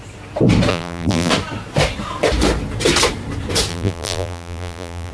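A thump about half a second in, then a run of sharp knocks about two a second for some three seconds: the camera being set down, then footsteps on a hard floor in a small room.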